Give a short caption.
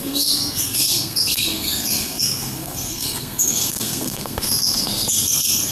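High-pitched chirping in short bursts that start and stop irregularly.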